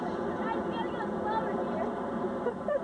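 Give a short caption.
Young people's voices chattering indistinctly over a steady drone.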